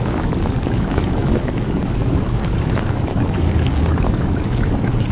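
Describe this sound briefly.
Steady rushing noise, like running water or surf, with small crackles throughout: the masking sound of a layered, sped-up subliminal audio track.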